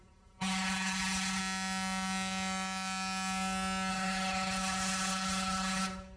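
A ship's horn sounding one long, steady blast on a single low note, starting suddenly and stopping after about five seconds.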